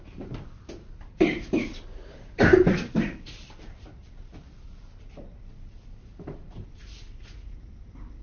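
A person coughing in two short fits, two coughs and then three or four more about a second later.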